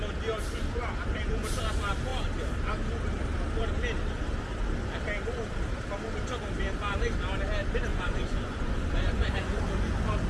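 Steady low rumble of heavy trucks and traffic idling and creeping, with faint, muffled voices over it.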